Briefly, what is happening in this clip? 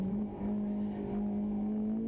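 Honda S2000's four-cylinder VTEC engine at full throttle, heard from inside the cabin through an aftermarket Skat and N1 exhaust. The revs climb to over 8,000 rpm.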